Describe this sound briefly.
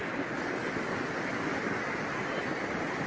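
Muddy flash-flood torrent rushing down a street: a loud, steady noise of fast-moving floodwater.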